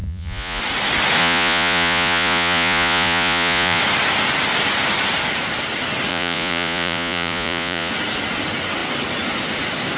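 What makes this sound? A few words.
rain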